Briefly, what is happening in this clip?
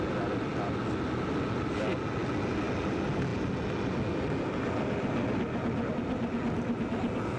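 Steady engine and road noise inside a moving taxi's cabin, with indistinct talk mixed in.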